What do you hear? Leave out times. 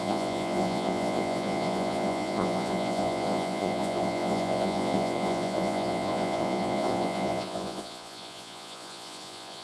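Hotpoint 9530W washing machine taking in water for a rinse.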